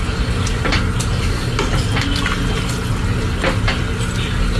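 A pot of soup with vegetables simmering quietly: faint bubbling with a few soft pops, over a steady low hum.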